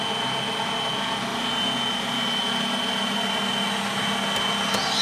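Electric stand mixer's motor running with a steady whir and a thin constant whine. Near the end come two light clicks and a child's short high-pitched squeal.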